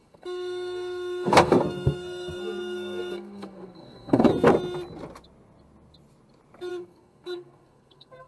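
Car horn honking. A long blast of about three seconds carries a loud, harsh burst, and a second harsh burst follows it. Two short toots come after that, and near the end a second horn with a higher pitch starts sounding.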